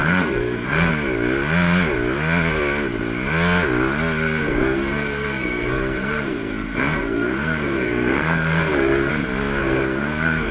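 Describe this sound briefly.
Motocross bike engine being ridden hard on a dirt track, its pitch rising and falling over and over as the throttle is opened and shut through the ruts.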